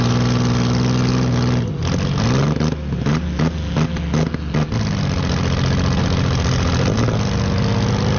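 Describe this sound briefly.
2005 Chrysler Town and Country minivan's V6 engine running and revving, heard from inside the stripped cabin, its pitch rising and falling as the van drives.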